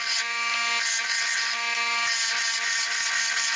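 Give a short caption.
Electric bench grinder running with a steady motor hum while a steel bolt is pressed against its abrasive wheel, a continuous grinding scrape that varies as the metal is pushed on: the bolt's head is being ground off.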